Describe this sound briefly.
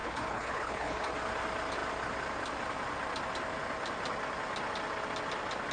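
Kenworth T800B dump truck's diesel engine running steadily.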